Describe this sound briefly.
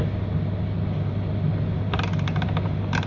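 Clicks from working the rotary browse knob and buttons of a Pioneer XDJ-RX DJ controller.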